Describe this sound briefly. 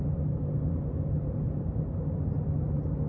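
Steady cabin drone of an Airbus A319 in flight, heard from inside the cabin: its IAE V2500 turbofan engines and the airflow past the fuselage, with a low hum and a fainter higher hum held constant.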